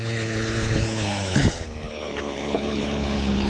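An engine running steadily at an even pitch, with a single knock a little under two seconds in.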